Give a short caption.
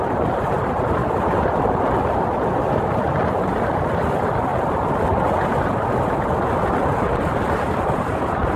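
Loud, steady rush of wind and road noise from a car driving at speed.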